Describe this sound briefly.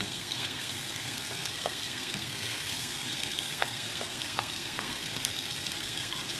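Meat sizzling as it fries in a pan on the stove, stirred and broken up with a utensil. Light taps of the utensil on the pan.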